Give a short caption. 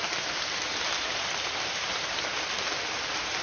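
Steady rain falling: an even hiss dotted with the patter of many small drops.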